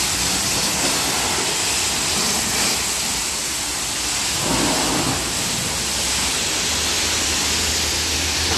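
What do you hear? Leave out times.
High-pressure water jet from a pressure-washer lance hissing steadily as it blasts the car's wheels, bumper and the wet concrete beneath.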